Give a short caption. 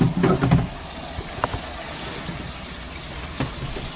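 Kitchen tap running into a sink, a steady rush broken by about seven short knocks and clatters as things are handled at the counter.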